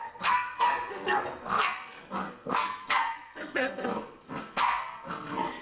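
Jack Russell terrier puppy barking repeatedly and excitedly, about two sharp, high barks a second, agitated by a new toy.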